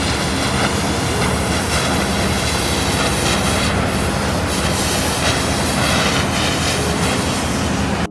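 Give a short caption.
Steel cutting on bridge truss wreckage: a steady, harsh hiss like a cutting torch, over a low machinery hum.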